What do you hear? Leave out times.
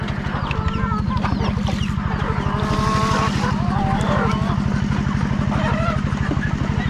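A flock of free-range chickens clucking and calling, with many short calls scattered through the whole stretch. Underneath runs a steady low mechanical hum.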